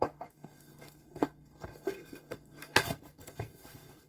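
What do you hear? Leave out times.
A run of sharp knocks and clicks as a spare fishing-reel spool and its packaging are handled and set down on a table.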